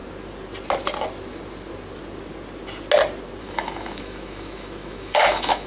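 Crayons dropped into a yogurt-tin crayon bucket, clattering against the container about six times, a second or two apart.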